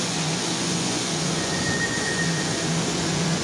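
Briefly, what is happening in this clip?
R68A subway train pulling out of an underground station and running past.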